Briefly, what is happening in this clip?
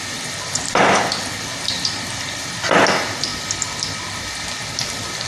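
Onion bhajis frying in hot oil in a steel kadhai: a steady low sizzle with scattered small pops and crackles.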